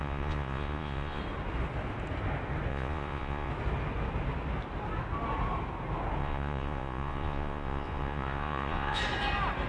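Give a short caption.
Steady hum of distant city traffic with faint voices of people around.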